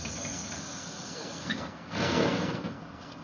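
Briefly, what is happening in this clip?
PAZ 32054 bus's V8 engine heard from inside the cabin, with the interior rattling.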